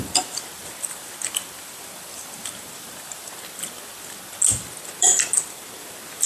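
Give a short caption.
Spoons clinking and scraping against soup bowls and plates while eating, a handful of scattered short clinks.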